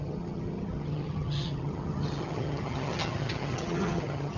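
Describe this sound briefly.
Pickup truck engines running and revving as the trucks drive over a dirt track, a steady low rumble whose pitch rises and falls.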